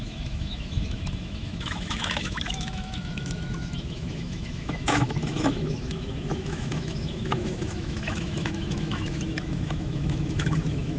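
Small splashes and trickles of hands working in shallow pond water, with two sharp knocks about four and a half seconds in, over a steady low rumble.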